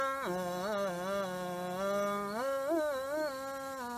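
A man's solo voice singing Ethiopian Orthodox liturgical chant (zema): one long melismatic phrase held on a vowel, with wavering ornaments. It drops lower about half a second in and climbs back up in the last part.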